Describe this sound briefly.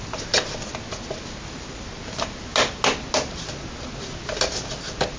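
Plastic toy binoculars being handled: scattered sharp plastic clicks and knocks.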